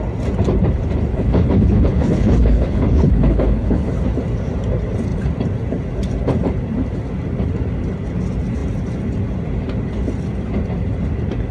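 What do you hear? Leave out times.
N700A Shinkansen train heard from inside the passenger car while running: a steady low rumble of wheels on rail, with irregular clicks and a few heavier thumps.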